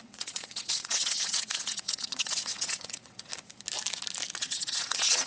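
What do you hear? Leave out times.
Foil wrapper of a 2012 Topps Strata football card pack being torn open and crinkled by hand.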